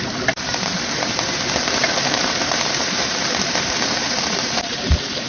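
Steak strips and diced home fries sizzling in a cast iron skillet: a steady frying hiss with scattered sharp pops and crackles. A single soft low thump sounds near the end.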